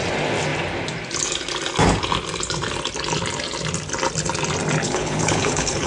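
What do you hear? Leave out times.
Kitchen tap running into a stainless-steel sink, the water splashing over a steel saucepan and onto chhena in a cloth-lined strainer as the fresh cheese is rinsed with cold water.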